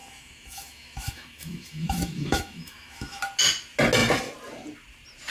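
A spatula knocking and scraping against a metal kadhai as ground flaxseed is stirred in hot ghee: a few light knocks at first, then louder scrapes about three and a half to four seconds in and once more near the end.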